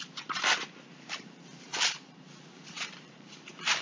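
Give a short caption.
Thin Bible pages rustling as they are turned to look up a verse: several short paper swishes at irregular intervals, over a low steady hum.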